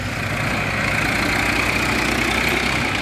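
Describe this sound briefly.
Diesel engines of farm tractors and a tipper truck running with a steady low hum.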